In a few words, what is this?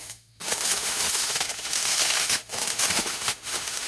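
packing paper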